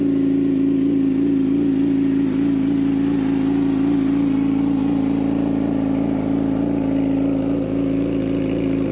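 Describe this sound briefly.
2015 Yamaha YZF-R6's 600 cc inline-four engine idling steadily.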